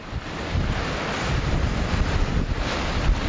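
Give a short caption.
Strong wind buffeting the microphone in gusts over the wash of a rough sea breaking on rocks.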